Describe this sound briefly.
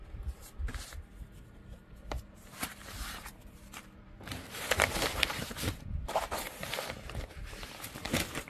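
A suitcase's interior zipper being run back and forth several times, some runs giving a brief rising and falling whine, mixed with the rustle of the nylon lining being handled.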